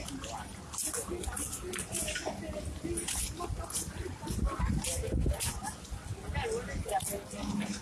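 Rustling and clicking of a handheld camera carried while walking, with a few low thumps on the microphone about four and a half seconds in, over faint voices of people nearby.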